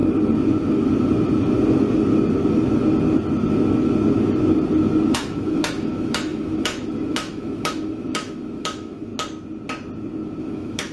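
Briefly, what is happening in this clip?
Hand hammer striking a slitting chisel into a hot steel bar on an anvil: a few scattered blows.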